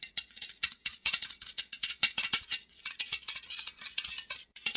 Sound effects > Objects / House appliances
sword or knife binding pushing and rattling noise sound 07142025
recordings of swords or knives binding, pushing and rattling sounds I use 2 cleaver knifes and then shake them while holding the handle to create the rattle sound. can be used for characters are in a sword lock.
rattle, metal, combat, battle, TMNT, medieval, blade, samurai, ninjutsu, melee, kung-fu, pushing, martialarts, sword, binding, attack, metallic, weapon, swords